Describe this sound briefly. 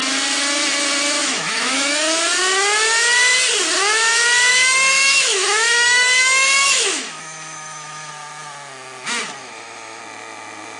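Team Infinity nitro engine of an RC monster truck revving hard on a stand: long climbs to high rpm and full throttle, a burst of quick throttle blips, and spells of idle between them.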